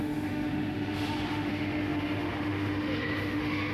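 Busy supermarket ambience: a steady mechanical hum holding one constant tone, under faint chatter from shoppers.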